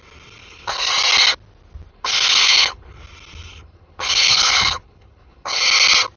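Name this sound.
barn owl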